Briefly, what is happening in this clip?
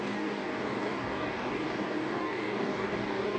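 Steady mechanical background drone in a machine shop: an even rushing noise over a constant low hum, with no distinct strokes or changes.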